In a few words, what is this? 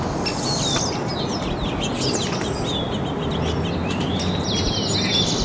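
songbird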